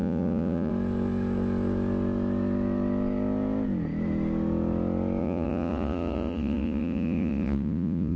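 KTM motorcycle engine pulling through the gears. Its pitch climbs, dips at a gear change about three and a half seconds in, climbs again, then falls back about seven and a half seconds in and holds steady.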